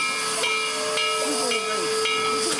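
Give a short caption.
2-8-0 steam locomotive hissing steam steadily and loudly as it stands, with a couple of held tones in the hiss.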